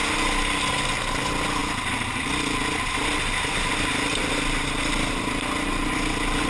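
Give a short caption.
Enduro motorcycle engine running under way on a rough dirt track, its pitch rising and falling as the throttle is worked.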